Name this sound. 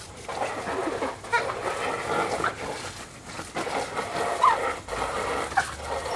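dog and hose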